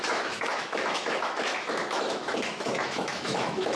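Small audience applauding: a dense, irregular run of hand claps.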